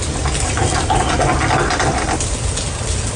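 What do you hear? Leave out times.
Sausage slices, beaten egg and rice noodles stir-frying in an aluminium wok, with a metal ladle clinking and scraping against the pan.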